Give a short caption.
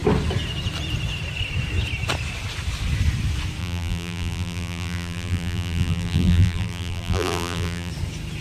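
Outdoor ambience.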